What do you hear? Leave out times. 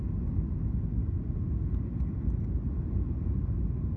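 Cabin noise of a Boeing 737-800 on approach, heard from a window seat over the wing: a steady low rumble of CFM56-7B engines and airflow with a faint steady whine. A handful of faint clicks are scattered through it.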